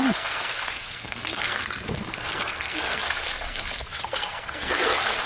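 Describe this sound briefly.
Water trickling and splashing gently, with faint scattered ticks.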